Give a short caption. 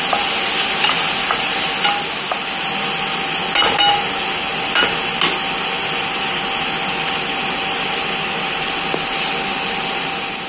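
Onion, green pepper and carrot strips sizzling in oil in a nonstick frying pan, stirred with a wooden spatula that knocks and scrapes against the pan.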